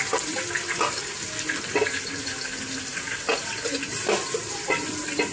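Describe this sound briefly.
Chopped onions dropping into hot oil in an aluminium pot: a steady sizzle of frying, with repeated sharp metal clinks as a steel slotted spoon scrapes the onions off a steel plate.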